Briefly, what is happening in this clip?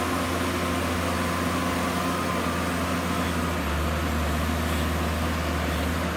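New Holland W170 TC wheel loader's diesel engine running with a steady low hum as the loader drives and works.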